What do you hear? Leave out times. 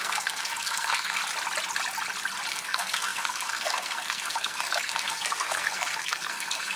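A thin stream of water pouring onto wet rock, splashing and trickling steadily without a break.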